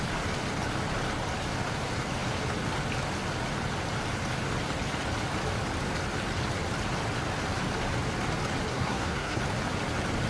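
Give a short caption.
Steady rain on a window pane, an even hiss of many drops.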